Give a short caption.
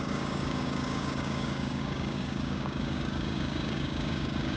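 Small portable inverter generator's engine running steadily at a constant speed, a fast, even low pulse under a hum.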